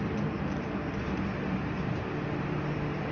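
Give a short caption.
MTR M-Train electric multiple unit heard from inside the car as it pulls into a station platform: a steady rumble of wheels and running gear with a low hum that shifts slightly in pitch as the train slows.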